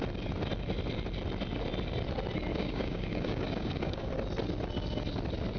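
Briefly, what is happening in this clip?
Harley-Davidson Ultra Classic's Twin Cam 96 V-twin engine running steadily at road speed, heard from on the moving motorcycle.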